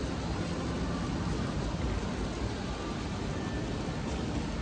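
Indoor fountain jet splashing into its pool, a steady watery hiss.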